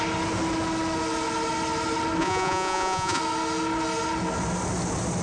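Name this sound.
train horn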